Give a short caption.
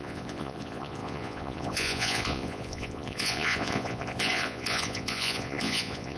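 Mutton gravy boiling in a large metal pot, a steady low bubbling.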